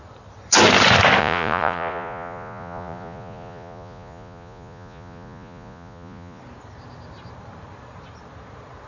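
A single loud gunshot from a deer hunter's firearm about half a second in, its report rolling away over the next few seconds, with a fainter sharp crack about a second after the shot.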